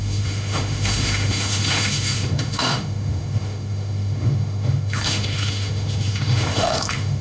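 A wire whisk stirring a milk mixture in a stainless steel pot, then one sharp metal clink about two and a half seconds in as the whisk is set against the pot. After that, milk is poured into the pot in two short pours.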